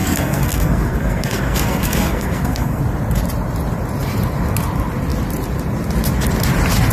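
Banana leaves crinkling and rustling in the hands as a leaf-wrapped parcel is tied shut with a thin bamboo strip, giving scattered short, sharp crackles. A low steady rumble runs underneath.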